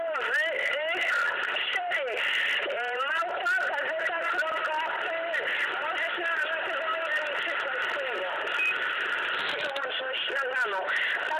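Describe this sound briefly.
Voice of a distant station received on a President Jackson CB radio, heard through the set's speaker: narrow, tinny, hard-to-follow speech over a constant hiss of static.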